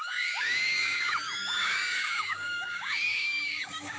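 A group of young voices screaming together in long, high-pitched shouts, about one a second, over crowd noise.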